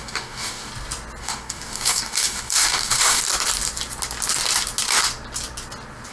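Trading cards and their packaging rustling and crinkling as they are handled, a quick run of short crinkles and flicks with a sharper one near the end.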